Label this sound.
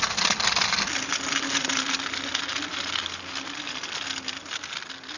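kick scooter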